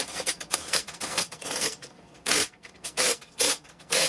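Cordless impact wrench running a wheel's lug nuts down and tightening them. For about two seconds it gives a quick, uneven string of buzzes, then short hammering bursts come about twice a second as the trigger is pulsed: "ugga-duggas".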